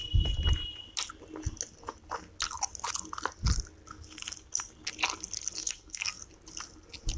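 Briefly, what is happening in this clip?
Close-miked mouth sounds of eating steamed momo dumplings dipped in chutney: soft bites and wet chewing with many small sharp clicks and smacks, and a few low thumps.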